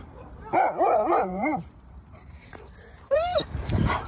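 Alaskan malamute vocalising: a short call, then a long wavering 'woo' that bends up and down in pitch, then a brief higher yelp. This is the breed's excited 'talking' rather than barking.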